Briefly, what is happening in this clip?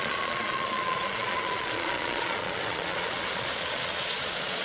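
Airbus A340-600's four Rolls-Royce Trent 500 turbofans on final approach, passing low overhead.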